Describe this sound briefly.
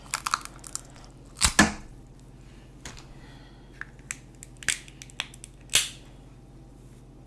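Crab leg shells cracked and snapped apart by hand close to the microphone.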